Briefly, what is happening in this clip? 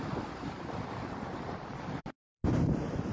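Wind buffeting the phone's microphone on an open beach, with surf behind it, as a rough, irregular rumble.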